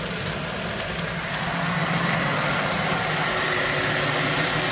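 HO-scale model train running along the track: a steady mechanical hum with rolling noise over it, a little louder about two seconds in.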